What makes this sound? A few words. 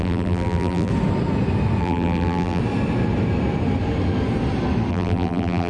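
train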